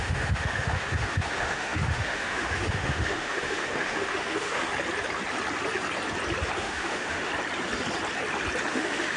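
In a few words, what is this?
stream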